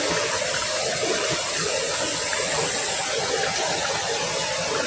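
Steady outdoor background hiss with no distinct events, and a faint steady high-pitched band running through it.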